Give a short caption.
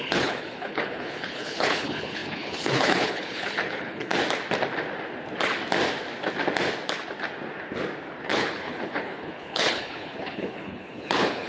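Fireworks and firecrackers going off all around in a constant barrage of overlapping bangs and cracks.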